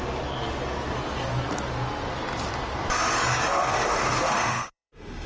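Handheld electric heat gun blowing hot air onto vinyl wrap film, coming on again about three seconds in after a louder rushing swell, then cut off abruptly near the end.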